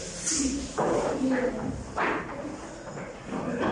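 Boys' voices in a changing room: scattered talk and calls, with two louder sudden calls about one and two seconds in.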